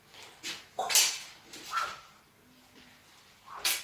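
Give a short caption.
A longsword swung through the air.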